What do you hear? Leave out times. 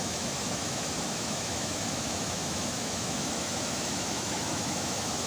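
Steady rushing of water pouring over a dam spillway and a low weir, a constant roar without breaks.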